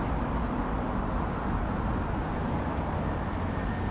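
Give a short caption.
City road traffic: cars and other vehicles passing, a steady low rumble of engines and tyres with no distinct single event.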